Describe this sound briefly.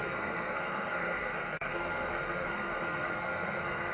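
Electric drying machine running steadily: an even rush of air with a constant motor hum and whine, unchanging throughout.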